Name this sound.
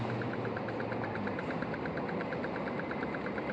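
street traffic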